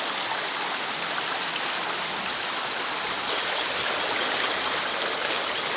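Shallow river running over a stony riffle: a steady, faint rushing of water.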